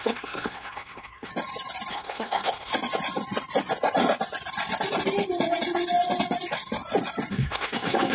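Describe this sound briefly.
Drawing tool shading on paper: many quick, repeated rubbing strokes across the sheet, over a steady hiss.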